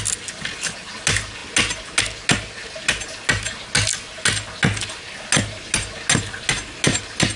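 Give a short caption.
Machete blade striking bamboo held against a wooden log.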